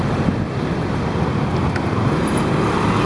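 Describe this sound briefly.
Motorbike engine running amid city traffic, with cars and other motorbikes passing.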